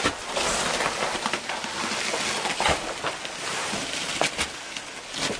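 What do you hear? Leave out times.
Jackets rustling and feet scuffing and crunching as people crawl and shuffle through a tight ice-cave passage, with many irregular sharp clicks and knocks.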